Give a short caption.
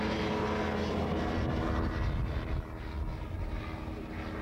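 Propeller engine of a motorized hang glider (trike) opening up to full power for takeoff.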